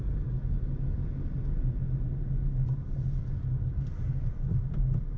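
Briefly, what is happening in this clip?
Steady low rumble of engine and road noise inside a Mitsubishi car's cabin while driving.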